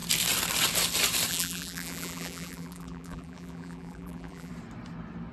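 Clear plastic shrink-wrap crinkling and crackling as it is handled and pulled off a Blu-ray case, dying away after about two seconds. After that only a faint steady hum remains.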